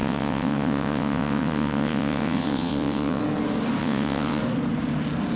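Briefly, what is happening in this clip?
A pack of oval-track stock cars racing past at speed, their engines blending into one continuous drone that rises and falls in pitch as the cars go by.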